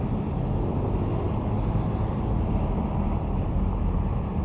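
Steady low rumble of heavy construction machinery, with wind noise on the microphone.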